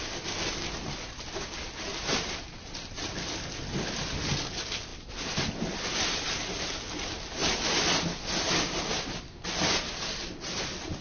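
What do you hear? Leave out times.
Clear plastic bag crinkling and rustling in uneven spurts as hands pull it off a powered audio mixer.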